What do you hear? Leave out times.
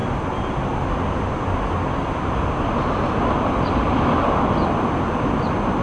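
Steady, even rumble of distant city road traffic.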